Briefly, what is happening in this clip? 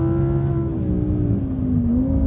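Audi R8's 5.2-litre V10 through an ASG aftermarket valve exhaust, heard from inside the cabin under way at speed. Its engine note steps up and dips several times.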